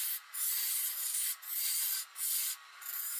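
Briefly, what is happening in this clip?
Hand turning tool cutting into spinning wood on a lathe: a steady, high scraping hiss that breaks off briefly many times as the tool comes off the wood.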